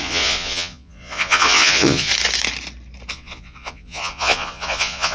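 Small plastic bags of diamond-painting drills crinkling and rustling as a strip of them is cut apart with scissors. The loudest burst of rustling comes about two seconds in, followed by scattered light clicks and snips.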